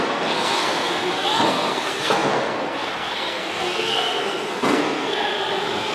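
Traxxas Rally 1/10-scale RC car's electric motor whining up and down with the throttle, the tyres scrabbling over the dirt. There is a sharp thump as it lands just after the start, and two more sharp hits about 2 and 4.5 seconds in.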